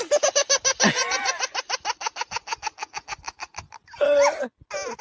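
Hearty laughter in a long run of quick, even 'ha-ha-ha' bursts, about eight a second, followed by a few shorter voiced laughs near the end.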